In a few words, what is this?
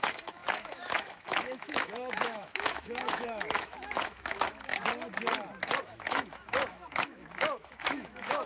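audience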